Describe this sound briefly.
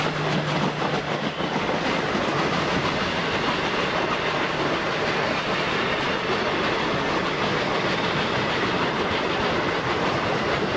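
Two R class 4-6-4 Hudson steam locomotives pass at speed, their exhausts beating rapidly and evenly.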